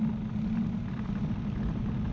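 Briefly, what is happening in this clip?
ATV engine running steadily while riding along a dirt road, a constant low drone with a few faint clicks and knocks.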